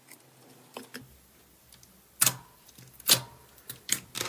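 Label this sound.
slime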